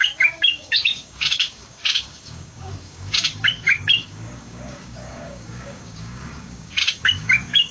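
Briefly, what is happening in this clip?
Caged songbird singing energetically.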